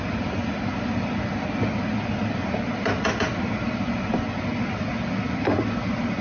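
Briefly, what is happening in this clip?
Vegetables and meat being stir-fried in a frying pan.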